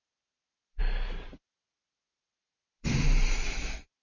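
A person breathing out twice near the microphone: a short breath about a second in, then a longer sigh near the end, with dead silence before, between and after.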